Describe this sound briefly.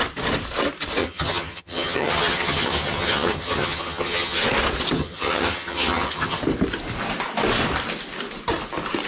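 Close-up handling noise of an air conditioner's foam-insulated refrigerant pipes and drain hose being pushed through a hole in the wall: irregular rustling and scraping with a few sharper knocks.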